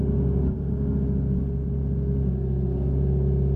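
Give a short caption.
Hitachi Zaxis 60 USB mini excavator's diesel engine running steadily, heard from inside the cab, while the boom and bucket dig a trench and swing to dump. The engine's pitch wavers slightly a few times as the hydraulics take load.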